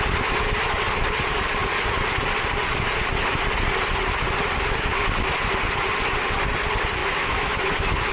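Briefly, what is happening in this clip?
Vertical high-speed film slitting and rewinding machine running steadily: a constant whir with a few faint held tones in it.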